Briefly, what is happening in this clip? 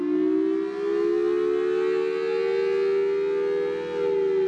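Federal Sign & Signal Thunderbolt 1003 siren sounding.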